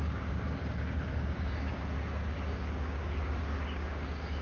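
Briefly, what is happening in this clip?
Freight train rolling past: a loud, steady rumble and rattle of rail cars on the track.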